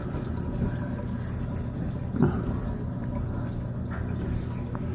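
Water running steadily through a 90-gallon aquarium's sump filtration, with a low steady hum and one brief louder sound about two and a half seconds in.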